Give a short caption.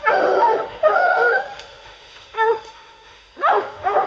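A pack of English hounds baying and barking in quick bursts at the base of a tree: the treed bark of hounds that have a black bear up the tree.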